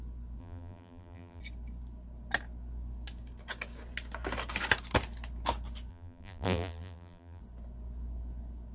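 Hands handling a small 1:64 diecast car and its packaging: scattered light clicks and taps with some rustling, busiest in a cluster around the middle. Under it runs a low steady hum.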